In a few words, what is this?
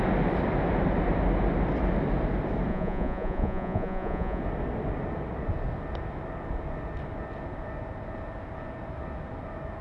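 train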